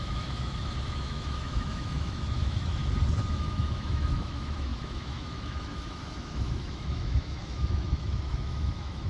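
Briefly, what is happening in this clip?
Toyota Land Cruiser 200-series V8 engine idling steadily, a low rumble with a thin, steady high whine over it.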